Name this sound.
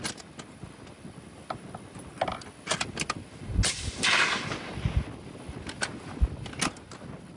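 rifle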